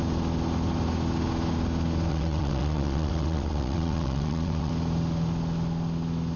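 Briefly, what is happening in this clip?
Piper PA-28 Warrior's four-cylinder Lycoming engine and propeller running at a steady high power through liftoff and the climb-out, heard inside the cabin.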